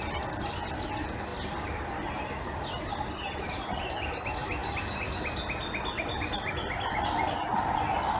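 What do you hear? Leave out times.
Wild birds singing outdoors.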